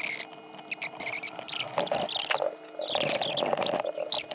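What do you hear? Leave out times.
High-pitched scratchy squeaking in short, irregular bursts, over a faint steady hum.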